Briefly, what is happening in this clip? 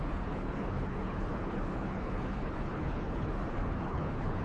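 Steady road and engine noise of a car driving, with no sudden changes.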